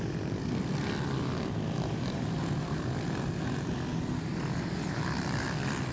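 A large pack of racing quad bike engines running together in a loud, steady, dense drone.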